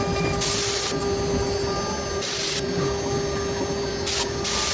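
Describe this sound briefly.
STYLECNC STM1325-R1 CNC router spindle running with a steady whine while its bit carves EVA foam.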